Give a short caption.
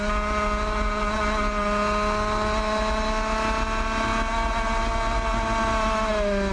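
Rotax Max 125cc two-stroke kart engine heard from onboard, its pitch climbing as it revs out on the straights and dropping off for the corners several times.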